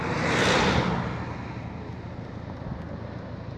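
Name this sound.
car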